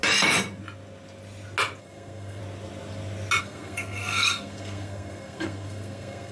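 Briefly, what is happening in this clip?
Metal cake server scraping and clinking against a baking tray as slices of cake are cut and lifted out, with a clack as a slice is set on a plate.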